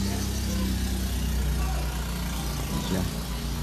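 Steady low engine hum, like a motor idling, running throughout.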